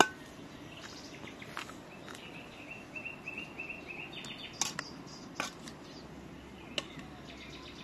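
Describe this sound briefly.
Metal spatula clinking and scraping against a pot and a metal plate as steamed rice is scooped out: a few sharp clinks spread through.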